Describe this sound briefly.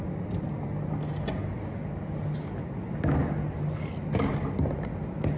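Several sharp knocks and taps from handling things on a wooden work table.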